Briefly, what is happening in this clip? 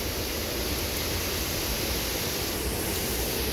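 Derecho storm: high wind and heavy driving rain make a steady, loud rush of noise with no let-up.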